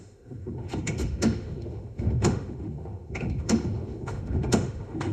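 Steering linkage of a 1973 Plymouth Duster knocking and clicking as the steering is turned back and forth, in repeated irregular knocks one or two a second over a low rumble. The play comes from the idler arm joint, which has a lot of slop: a worn-out idler arm.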